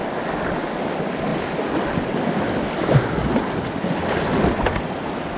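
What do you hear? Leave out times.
Whitewater of an artificial slalom canoe course rushing and churning close around a kayak, surging louder and softer, with short splashes as the paddle blade dips in.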